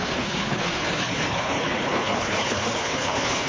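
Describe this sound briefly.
Boeing 737-700 jet airliner on landing approach passing low overhead.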